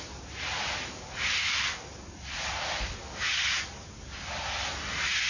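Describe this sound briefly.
Greenhouse sprinkler spraying water over soil-filled seedling trays.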